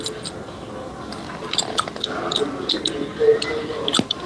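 Scattered faint clicks and small mouth or handling noises close to a phone microphone.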